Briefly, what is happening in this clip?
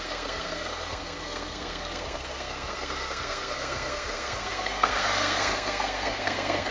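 Kenwood Cooking Chef kitchen machine's motor driving its grater attachment, shredding carrot and root vegetables.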